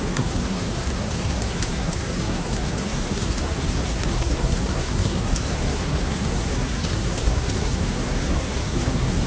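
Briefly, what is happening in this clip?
Steady rain falling: an even hiss with many scattered, sharp drop ticks.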